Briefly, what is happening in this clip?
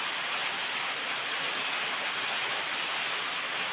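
Steady rain-like rushing noise, even throughout.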